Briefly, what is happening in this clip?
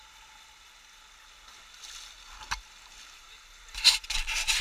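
River water rushing and splashing against an inflatable raft in small rapids.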